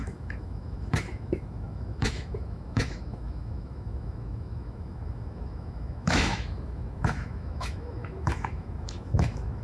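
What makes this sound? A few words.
basketball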